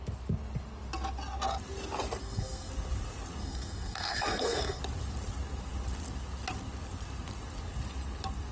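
Metal ladle stirring rice in an aluminium pot, scraping through the grains and clinking against the pot, with a busy stretch of scraping about halfway and two sharp ringing knocks of metal on metal later on. A steady low rumble runs underneath.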